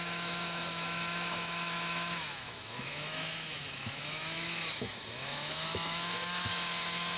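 A motor or engine runs steadily with an even hum. Its pitch sags briefly and recovers twice, about two and four and a half seconds in, and a few light knocks come in the second half.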